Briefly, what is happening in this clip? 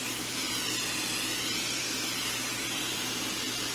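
Hand-held glassworking gas torch burning with a steady hiss, over a steady low hum.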